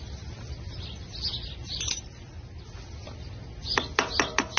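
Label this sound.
chirping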